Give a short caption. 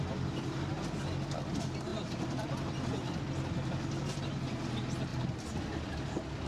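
The engine of a 4x4 off-road vehicle, heard from inside the cabin, running steadily as it drives slowly along a rough dirt track.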